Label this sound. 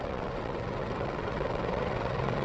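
helicopter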